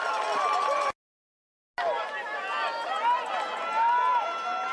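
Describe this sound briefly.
Many spectators' voices talking and calling out at once, overlapping into crowd chatter.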